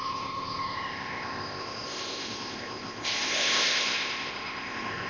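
A high steady mechanical whine with overtones slides down in pitch and dies away about a second in. It is followed by two bursts of hissing noise, a short one about two seconds in and a louder one between three and four seconds.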